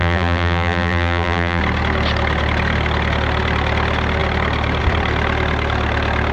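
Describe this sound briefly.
1939 Fordson N tractor's four-cylinder engine running steadily under load as it pulls a reaper-binder, mixed with the steady clatter of the binder's mechanism cutting and tying oats.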